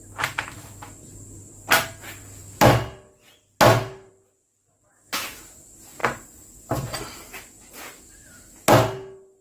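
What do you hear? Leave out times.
Axe blade chopping down onto stab-resistant vest panels laid on a very hard surface.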